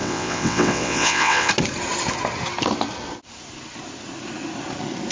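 Small hard wheels rolling on pavement: a steady rumble with a few sharp clacks, most of them between about one and a half and three seconds in. It cuts off about three and a half seconds in and a quieter rolling noise builds back up.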